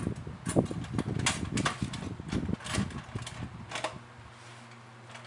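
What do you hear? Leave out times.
Clicks and taps of a mechanical bathroom scale's sheet-metal housing and parts being handled and fitted together.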